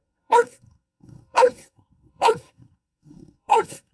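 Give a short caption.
A dog barking inside a car.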